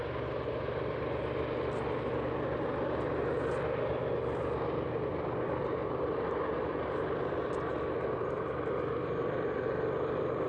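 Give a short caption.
CSX diesel-electric locomotives on a coal train running under load, a steady heavy engine drone.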